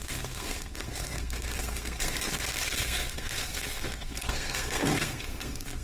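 Clear plastic bag crinkling as the plastic model-kit sprues inside it are handled and lifted, with one short thump about four and a half seconds in.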